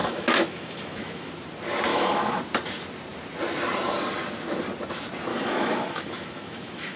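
Pencil drawing lines on cardstock: a few light taps and paper handling at first, then three scratchy pencil strokes of about a second each.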